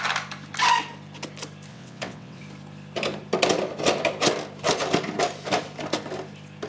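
Plastic body shell of a Traxxas E-Revo RC monster truck being fitted back onto its chassis: light plastic clicks and rattles in quick runs, busiest in the second half.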